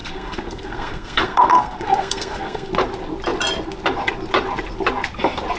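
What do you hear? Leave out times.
Kitchen work with pots and water.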